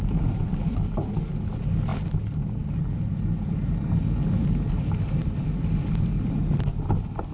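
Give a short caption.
Steady wind rumble on the microphone of a camera on a moving mountain bike, with a few sharp clicks from the bike.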